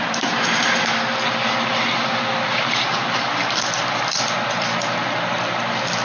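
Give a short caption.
Roasted seaweed snack sheets being handled and eaten: scattered crisp crackles and crunches.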